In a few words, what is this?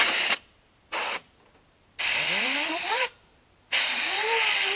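air blowgun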